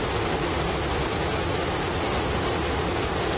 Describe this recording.
waterfall, Zoom H2n MS+ XY+Spatial audio